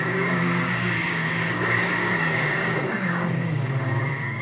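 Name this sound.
drone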